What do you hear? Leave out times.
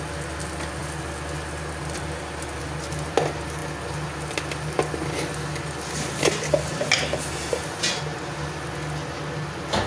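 Peanuts, curry leaves and chillies frying in a little oil in a metal kadhai: a steady sizzle, with scattered clicks and scrapes of a metal spatula against the pan as they are stirred.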